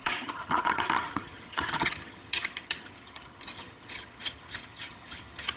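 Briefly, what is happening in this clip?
Saw chain and guide bar being handled and fitted onto a Stihl 026 chainsaw.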